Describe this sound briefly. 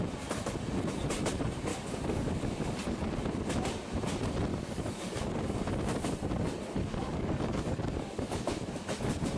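Passenger train running at speed, heard from on board: a steady rumble and rush of air with the repeated clatter of the wheels over rail joints.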